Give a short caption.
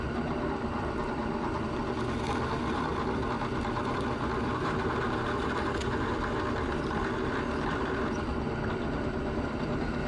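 Drill press running steadily as it bores a hole in a wooden plate.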